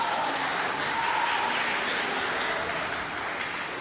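Spectators cheering on a karate bout: a steady wash of clapping and voices, with a few shouts rising above it.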